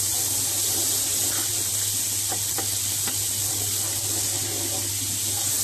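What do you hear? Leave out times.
Ginger-garlic paste sizzling in hot cooking oil in a nonstick pot, a steady frying hiss, as a wooden spatula stirs it.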